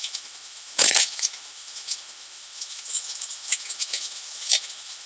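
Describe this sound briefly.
Scattered short scrapes and clicks of cooking tools on the steel top of a Blackstone flat-top griddle, some in quick clusters, with quiet gaps between.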